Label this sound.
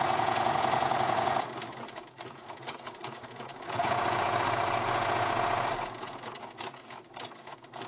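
sewing machine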